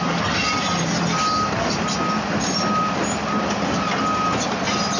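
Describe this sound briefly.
2013 Sany SY335C hydraulic excavator tracking over gravel.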